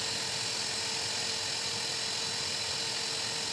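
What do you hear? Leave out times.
Hose-type dog blow dryer running steadily, blowing air into a dog's coat: a constant motor whine over a strong rush of air.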